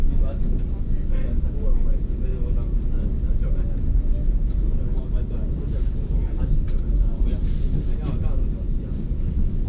Fengyuan Dist., Taichung City, Taiwan - Train compartment
Train compartment, Messages broadcast vehicle interior